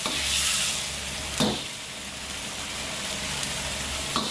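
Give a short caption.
Sauce bubbling and sizzling in a wok over a gas wok burner, with a long metal ladle stirring, scraping and knocking against the wok now and then.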